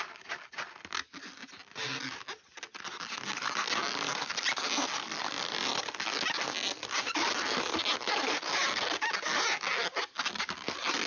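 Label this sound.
balloon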